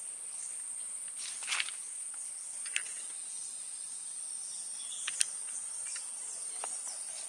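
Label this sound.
insects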